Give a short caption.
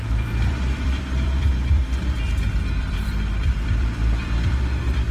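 Land Rover engine and drivetrain heard from inside the cab while driving slowly off-road: a loud, steady low drone.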